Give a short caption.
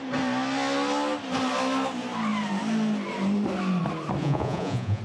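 BMW M3 E30 rally car's engine revving hard, its pitch climbing through the gears and dropping again several times as it brakes and accelerates, with short crackles from the exhaust when it lifts off.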